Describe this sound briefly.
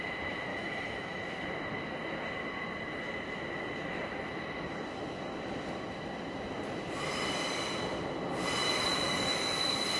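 Bucharest Metro train running through a tunnel, heard from inside the carriage: a steady rumble with high, steady wheel-squeal tones.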